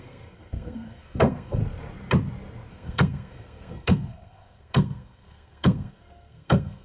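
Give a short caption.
A few scattered knocks.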